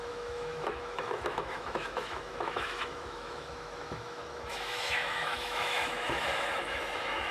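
A vacuum cleaner runs with a steady motor tone while its nozzle knocks and scrapes against the plastic parts of a Saeco Minuto coffee machine as the machine is cleaned out. The rushing suction noise swells about four and a half seconds in, as the nozzle is pushed into the machine.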